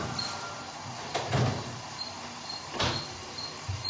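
Two sharp knocks about a second and a half apart, the first the louder, over a faint steady background hiss.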